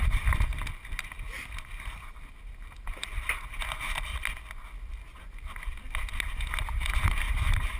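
Knocking, clicking and rubbing picked up by a GoPro strapped to a running dog: the camera and its mount jostle and bump with every stride, over a low rumble.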